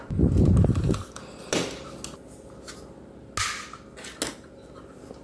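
Hands handling small rigid white PVC sheet pieces over a cutting mat: a low rubbing, bumping scuffle about half a second in, then three separate sharp clicks of hard plastic tapping and being set down.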